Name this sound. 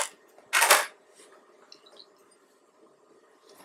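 sewing machine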